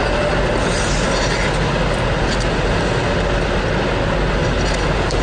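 Steady background hum and hiss of an indoor ice rink, with a few light clicks.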